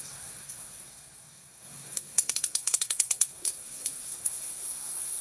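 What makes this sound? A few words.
garden hose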